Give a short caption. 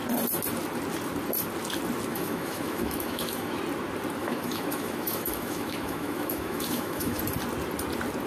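Close-up sounds of eating rice by hand: soft squishing of rice and dal being mixed in the fingers, small clicks of glass bangles, and chewing.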